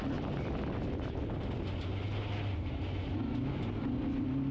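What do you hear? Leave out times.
Renault Clio F2000-class rally car's engine heard from inside the cabin, revving up and dropping back again and again as it is driven hard through the gears on a gravel road, over the steady noise of tyres on loose gravel.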